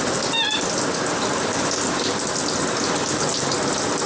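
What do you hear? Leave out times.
Shower spray running steadily and splashing, with drops pattering.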